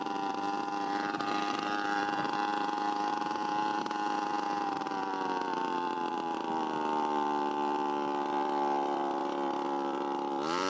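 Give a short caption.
Honda Urban Express's 49cc two-stroke engine under way, its pitch held high and steady, dipping briefly and recovering several times.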